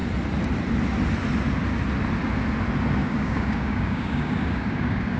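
Steady low rumbling background noise outdoors, with no distinct events.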